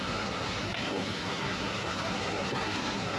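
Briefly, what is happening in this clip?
Jeep CJ's swapped-in LS1 V8 engine idling steadily, with a few short knocks over it.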